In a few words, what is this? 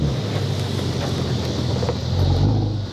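truck engine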